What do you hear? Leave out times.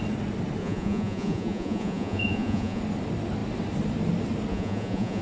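Steady low background hum of a busy indoor space.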